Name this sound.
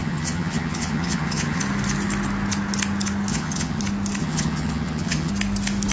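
scissors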